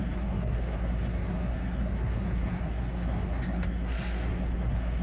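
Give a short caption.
Steady low drone of an idling diesel engine, heard inside a truck cab.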